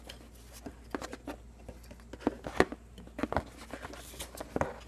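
Irregular clicks, taps and rustles from hands working on a workbench: a paper tissue wiping off excess glue and a plastic spring clamp being gripped and lifted off. The sharpest click comes a little under 3 seconds in.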